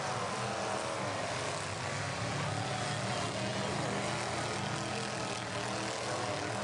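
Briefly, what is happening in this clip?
Engines of demolition derby trucks running and revving hard as they push against each other, a loud, steady din with pitch rising and falling.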